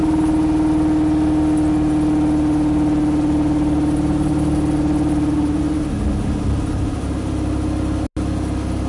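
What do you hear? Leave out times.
Spec Corvette's V8 engine heard from inside the cockpit, running at low, fairly steady revs at slow speed.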